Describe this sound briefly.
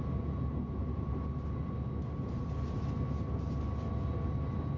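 Siemens Mireo class 463 electric train running, heard on board: a steady rumble of wheels and running gear with a steady high whine over it.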